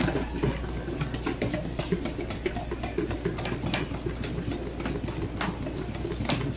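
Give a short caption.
Wire whisk beating thin batter in a glass bowl: a fast, uneven run of light clicks as the tines knock against the glass, over a steady low hum.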